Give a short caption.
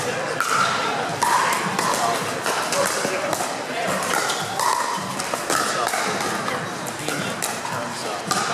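Pickleball paddles hitting the hollow plastic ball: sharp pops at irregular intervals, echoing in a large hall, over a steady murmur of spectators' voices.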